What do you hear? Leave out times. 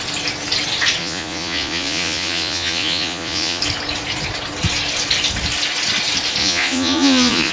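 Steady hissing background noise with a low, even hum.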